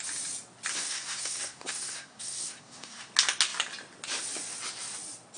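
Aerosol can of Rust-Oleum high-heat 500-degree red enamel spraying in a run of short hissing bursts with brief pauses between them, with a few sharp clicks about three seconds in.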